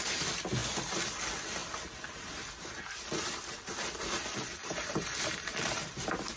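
Clear plastic bag around a heat press crinkling and rustling as it is handled and pulled at, with many small irregular crackles.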